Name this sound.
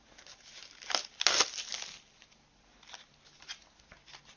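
shrink-wrap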